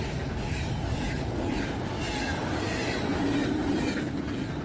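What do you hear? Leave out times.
Union Pacific doublestack intermodal train passing close by: a steady rumble of well cars, with the wheels clicking in an even, repeating rhythm as they cross the rail joints.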